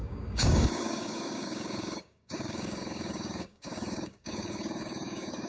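Impact wrench hammering a bolt home through a rear suspension arm bushing, with a loud hiss. It runs in four bursts: a long one starting about half a second in, two shorter ones, then a long one that stops near the end.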